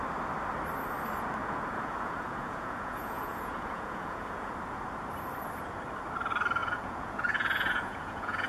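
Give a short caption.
Australasian darter chicks calling at the nest during feeding.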